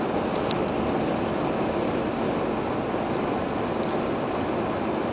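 Steady rush of tyre, road and wind noise inside a car's cabin while driving on a snow-covered highway in a strong wind.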